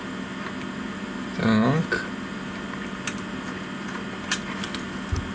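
Steady low electrical hum, with a few faint clicks as a small coaxial attenuator is unscrewed from the spectrum analyzer's RF input connector.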